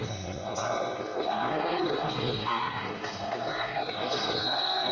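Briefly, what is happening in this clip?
Basketball being dribbled and bounced on a hardwood gym floor during play, amid indistinct shouting and voices from players and onlookers, echoing in a large gym.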